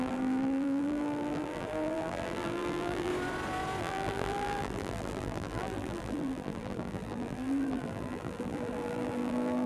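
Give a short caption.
Shelby Mustang GT350R's 289 V8 racing engine heard from the cabin under hard acceleration, its pitch climbing through each gear and falling away several times for braking and gear changes, with quick revs flicking up and down in between.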